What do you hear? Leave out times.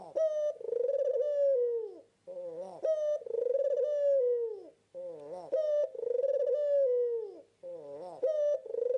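Albino (white, red-eyed) Barbary dove, the domestic ringneck 'puter', cooing.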